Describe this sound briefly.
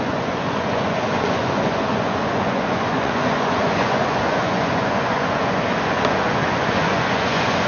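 Ocean surf breaking, with wind on the camcorder microphone.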